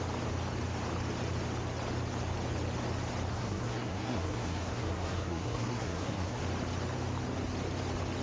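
Motorboat's outboard engine running at a steady cruising speed, a constant low hum under a rushing hiss of water and wind.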